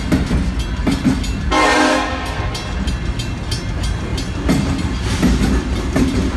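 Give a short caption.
Freight train rolling past a grade crossing: steel wheels clattering over the rails over a steady low rumble.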